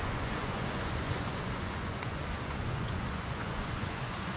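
Wind buffeting the microphone in a steady low rumble, over a hiss of sea surf washing on the shore rocks.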